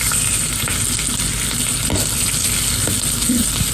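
Abalone and garlic cloves sizzling in melted butter in a cast-iron skillet: a steady frying hiss with frequent small crackles and one sharper click about two seconds in.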